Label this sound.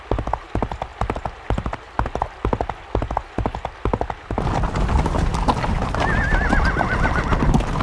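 horse hooves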